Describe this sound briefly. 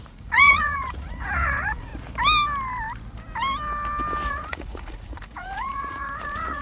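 Newborn puppy crying.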